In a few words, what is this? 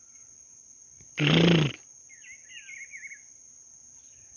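birds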